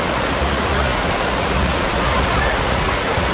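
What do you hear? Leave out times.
Sea waves washing onto the beach in a steady wash of surf, with wind rumbling on the microphone.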